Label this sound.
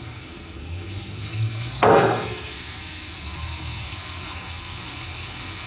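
metal clank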